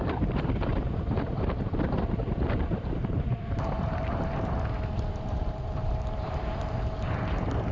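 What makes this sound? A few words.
motorcycle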